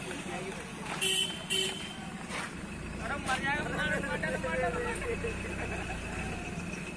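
Street traffic: a vehicle horn toots twice about one and a half seconds in, and an engine rumbles past through the middle, under background voices.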